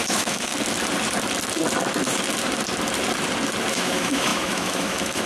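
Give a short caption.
Egg-battered chiles rellenos frying in hot oil in a skillet: a faint, steady sizzle with many small scattered pops and crackles.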